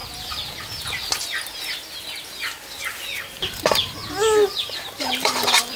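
Chickens in a farmyard: chicks peep over and over with short falling chirps, and a chicken clucks. About two thirds of the way in come a couple of sharp clicks of a knife against a stainless steel bowl.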